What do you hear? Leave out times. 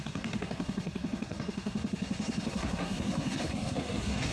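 CH-47 Chinook tandem-rotor helicopter in flight.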